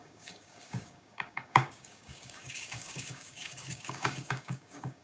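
Gloved hands handling a laptop's metal bottom panel: a few sharp clicks and taps, the loudest about two seconds in, and a soft rubbing from about two and a half to four and a half seconds in.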